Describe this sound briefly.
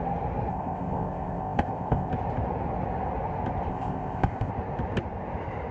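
Sotetsu electric commuter train running on the Izumino Line.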